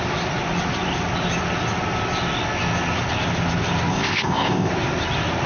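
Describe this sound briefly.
A steady, high-pitched insect chorus, a fast pulsing trill.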